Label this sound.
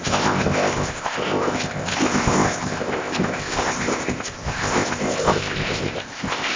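kayak paddling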